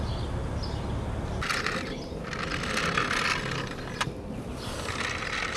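A child's toy truck on a concrete sidewalk, giving three short rattling, gritty bursts of about half a second to a second each, with a single sharp click between the second and third.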